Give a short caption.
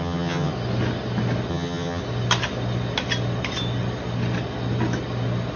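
Steady low hum of a rolled-ice-cream cold-plate machine running, with scattered clicks and scrapes of steel spatulas on the chilled steel pan.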